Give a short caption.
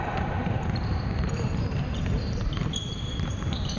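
A basketball bouncing on a hardwood gym floor in repeated sharp strikes, under the ongoing calls and shouts of players on the court.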